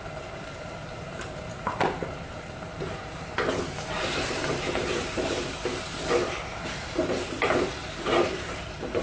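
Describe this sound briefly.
A few isolated knocks in the first two-thirds.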